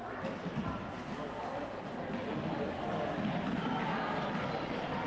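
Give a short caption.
A soccer ball being kicked and bouncing on a hardwood gym floor, the thuds echoing in the large hall, under the voices of children and onlookers.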